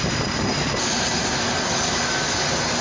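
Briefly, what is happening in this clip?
Steady jet engine noise with scattered short metallic knocks.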